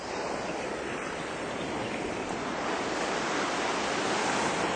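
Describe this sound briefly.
Sea surf washing onto a beach.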